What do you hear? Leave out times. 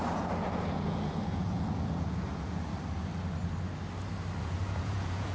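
Street traffic.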